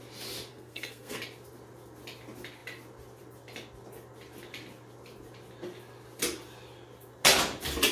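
Small clicks and scrapes of the long bolts of a bathtub overflow cover plate being unscrewed, over a steady low hum, then a louder clatter of handling near the end.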